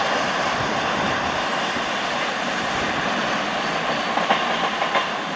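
Freight train of tank wagons rolling along the track as its tail end moves away: a steady rumble of wheels on rail, with a few sharp wheel clicks near the end.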